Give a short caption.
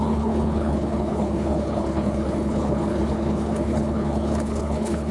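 Tracked side-by-side UTV driving through deep snow, its engine and tracks making a steady drone with a held hum, heard from inside the cab.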